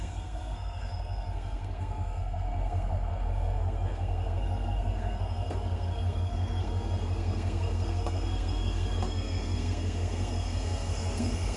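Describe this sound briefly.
WDP4D diesel locomotive with its EMD two-stroke engine running at low speed while moving a rake of ICF coaches, giving a deep pulsing throb. Over it the coach wheels squeal on the rails in thin, wavering high tones.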